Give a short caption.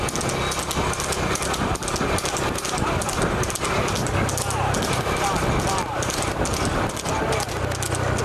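Racing horses' hooves clattering on a paved road as rekla sulky carts pass, under loud voices.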